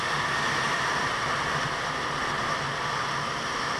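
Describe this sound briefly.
Go-kart engine running continuously, with a few short shifts in pitch and a couple of brief knocks.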